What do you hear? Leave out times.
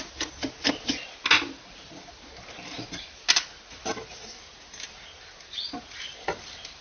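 Metal parts of an old file holder clinking, knocking and scraping as they are taken apart by hand: scattered sharp clicks.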